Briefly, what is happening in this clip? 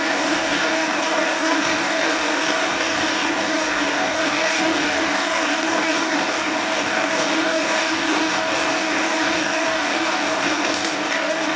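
Small bench metal lathe running steadily, its gear train whining at a constant pitch, while a DCMT indexable carbide insert takes a turning cut along a mild-steel bar under power feed.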